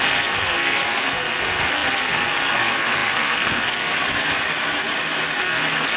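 Steam locomotive hissing steadily as steam escapes.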